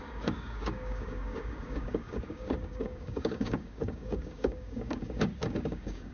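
Screwdriver undoing a Phillips screw from the plastic door-handle surround of a VW T5 door card: many small, irregular clicks and ticks as the screw is turned out.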